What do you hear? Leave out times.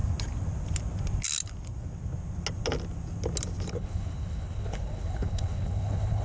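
Metal clinks, jingles and clicks of hand tools and cable hardware being worked on battery and fuse-holder terminals, including a ratchet wrench tightening a terminal nut.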